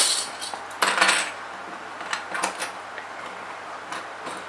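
Fabric rustling as it is handled, then several light clicks as plastic sewing clips are clipped onto the fabric edge and set against the wooden table.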